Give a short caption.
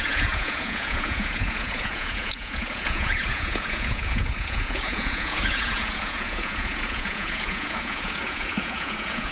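Wind buffeting an action camera's microphone: a loud, uneven low rumble over a steady rushing hiss, with a few faint clicks as a spinning reel is cranked to retrieve a lure.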